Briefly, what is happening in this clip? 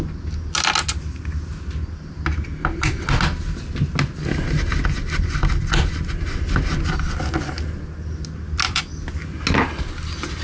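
Scattered sharp clicks, taps and scrapes of hands handling the plastic case and parts of an opened vintage National Panasonic transistor radio.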